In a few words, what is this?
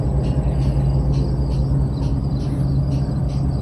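cricket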